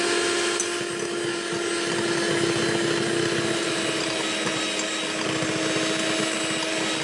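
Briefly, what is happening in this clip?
Electric hand mixer running steadily at high speed, its beaters whipping egg whites into stiff meringue in a glass bowl.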